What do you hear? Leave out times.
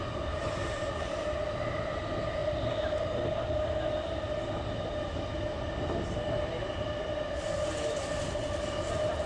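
JR Chuo Line electric commuter train running on its rails, heard from on board: steady wheel and rail noise under a whine of several steady pitches.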